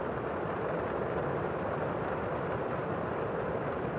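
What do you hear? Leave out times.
A steady, even rushing noise that does not change, with no strokes, knocks or breaks in it.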